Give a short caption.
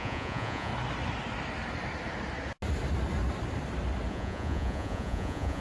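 Steady outdoor background of road traffic with wind on the microphone.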